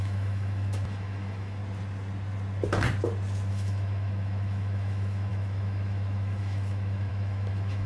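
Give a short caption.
Steady low machine hum, with sharp knocks of a knife on a wooden cutting board.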